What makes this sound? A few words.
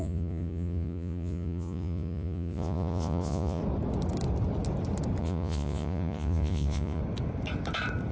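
wind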